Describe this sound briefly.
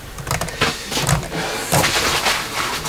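Computer keyboard keys clicking in short, irregular runs of soft keystrokes.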